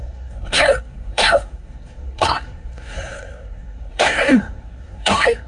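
A woman coughing, five harsh coughs spaced a second or so apart. It is a coughing fit set off by a whiff of strong perfume.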